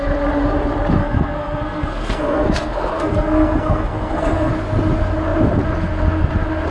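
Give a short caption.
The electric hub motor of a 48-volt fat-tire e-bike whines at a steady pitch while riding under power, over wind noise on the microphone and the rumble of fat tyres on pavement, with small knocks from bumps.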